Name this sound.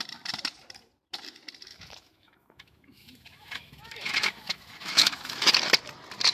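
kick scooter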